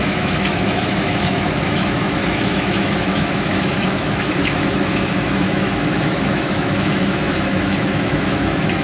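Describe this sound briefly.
Beef short ribs sizzling as they go into hot olive oil in a pan on a gas burner: a steady, even hiss with faint scattered crackles over a low steady hum.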